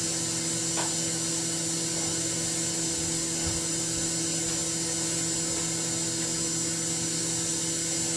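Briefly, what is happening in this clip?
Steady electrical hum and hiss with a few faint clicks: the background noise of a silent film's soundtrack, with no recorded sound.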